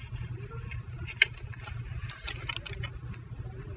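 Computer mouse clicks while chart settings are changed: a sharp click about one and a half seconds in and a quick cluster of clicks a second later, over a steady low hum.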